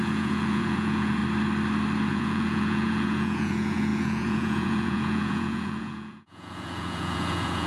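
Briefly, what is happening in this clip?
Claas combine harvester running steadily with tractors nearby: a constant engine and machinery hum with a strong low tone.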